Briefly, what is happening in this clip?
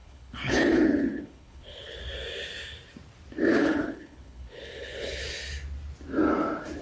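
A man breathing hard through an open mouth against chili burn.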